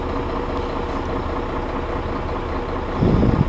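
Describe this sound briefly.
Scania 124L 400's 12-litre straight-six diesel idling steadily just after starting, heard from inside the cab. It runs smoothly.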